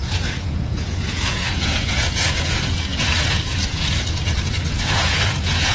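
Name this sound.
bag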